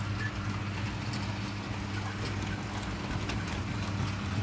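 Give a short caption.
OO gauge model trains running on sectional track: a steady electric hum with light, irregular clicking of wheels over rail joints and points.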